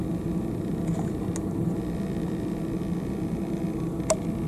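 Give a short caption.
Steady low rumbling hum, with a few sharp clicks scattered through it.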